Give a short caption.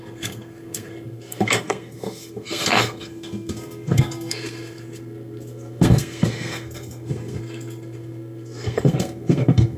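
Hands working inside an opened Radiotekhnika U-101 stereo amplifier's metal chassis: irregular clicks, taps and clatter of tools and metal parts.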